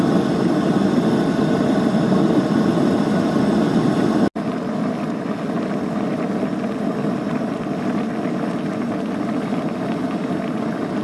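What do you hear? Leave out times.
Coleman camp stove's gas burner running under a pot of boiling water and ramyun, a steady even noise.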